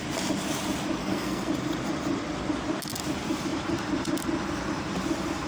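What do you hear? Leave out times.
A steady low mechanical hum with a fast, even flutter, with a few faint clicks and knocks over it.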